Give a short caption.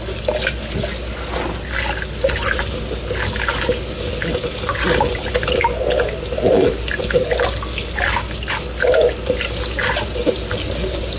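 Dishwashing in a stainless-steel sink of soapy water: a clear plastic cup is scrubbed with a mesh scrubber and sloshed in the suds by rubber-gloved hands, with splashes and light knocks.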